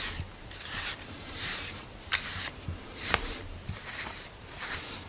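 Rubber grooming brush stroked repeatedly through a cat's fur: a steady run of short, scratchy swishes, about two a second, with a couple of sharper clicks near the middle.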